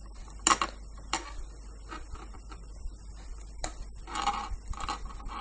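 Small sharp clicks, about three of them, with soft handling rustle: a metal hook and rubber loom bands being worked on a plastic loom's pins. A steady low hum runs beneath.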